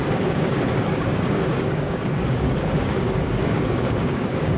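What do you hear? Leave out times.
Heavy rain falling steadily, an even hiss with no distinct thunderclaps.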